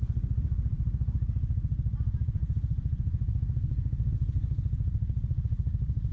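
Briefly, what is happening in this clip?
Yamaha motor scooter's engine running on the road.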